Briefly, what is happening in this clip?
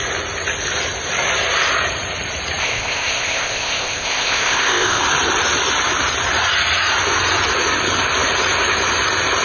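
A stream of water from a hose pouring and splashing into a planter pot already full of water and stones, a steady gushing noise as the pot is topped up.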